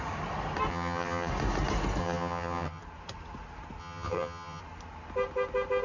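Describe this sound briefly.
Car horns of several different cars, among them a Hyundai and a Mazda, honked one after another. Most are quick short taps, some in fast clusters, with a few longer honks.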